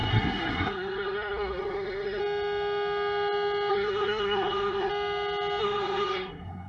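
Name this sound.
train horn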